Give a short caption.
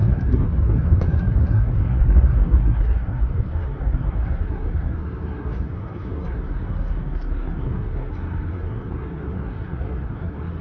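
Car cabin noise while driving.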